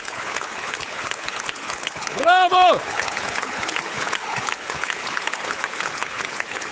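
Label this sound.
audience applause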